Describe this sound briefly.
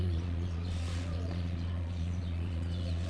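Outdoor ambience: a steady low hum with faint, scattered bird chirps.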